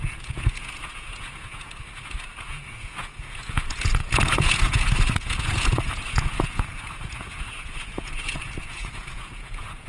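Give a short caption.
Mountain bike riding down rough dirt singletrack: tyres rolling over dirt and stones with the bike rattling and knocking over bumps.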